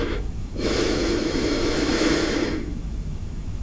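A person breathing deeply close to the microphone: a short breath at the start, then a long, soft breath lasting about two seconds.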